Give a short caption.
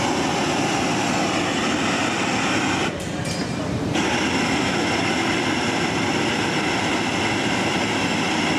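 Steady roar of gas burners in a glassblowing studio: the glory hole furnace and a hand-held gas torch flaming a large glass piece.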